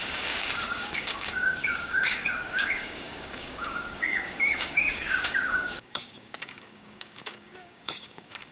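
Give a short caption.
Small birds chirping over a faint hiss of surroundings.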